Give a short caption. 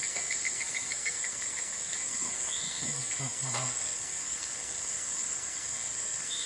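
Steady high-pitched drone of insects calling outdoors.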